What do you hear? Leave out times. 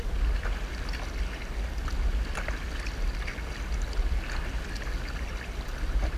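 Kayak paddle strokes.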